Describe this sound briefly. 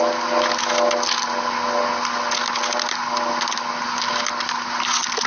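Nitrile-gloved hands handling and smoothing a vinyl decal and masking tape on a plastic-film-covered model fuselage.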